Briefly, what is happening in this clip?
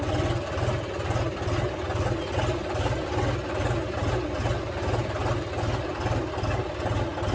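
John Deere 5050D tractor's three-cylinder diesel engine running steadily as the tractor is driven.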